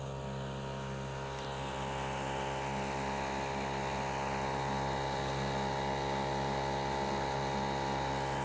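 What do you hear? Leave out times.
Small boat's outboard motor running at a steady speed while cruising.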